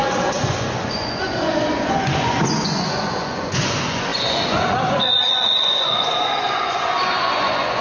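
Indoor volleyball rally: the ball is struck several times with sharp slaps that echo in the gym, with players calling out. About four and a half seconds in, a steady high whistle lasting about a second ends the rally, a referee's whistle.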